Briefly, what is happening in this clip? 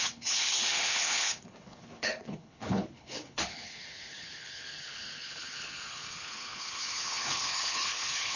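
An aerosol spray can hissing in repeated bursts under the car.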